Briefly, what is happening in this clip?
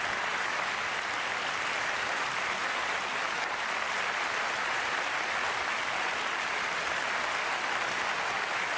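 Audience applauding, a steady, unbroken ovation.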